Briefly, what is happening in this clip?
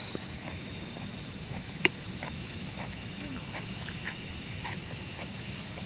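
Insects chirping at night.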